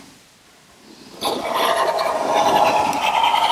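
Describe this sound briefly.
Permanent marker drawing lines across the acrylic-painted tray surface.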